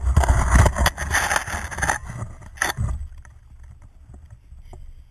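Twigs and branches of a fallen tree scraping and crackling against a pole-mounted GoPro camera as it is pushed through them. The noise is loud for about three seconds, ending with a sharp crack, then fades to faint rustling over a low handling rumble.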